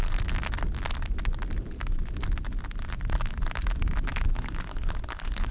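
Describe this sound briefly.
Gusty mountain wind buffeting the microphone with a heavy, uneven low rumble, while rain is just starting and drops strike close by as many scattered sharp ticks.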